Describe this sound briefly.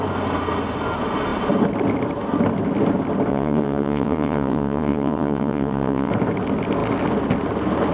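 Cessna 150's four-cylinder engine and propeller heard from inside the cabin, running at low landing power through the flare and touchdown.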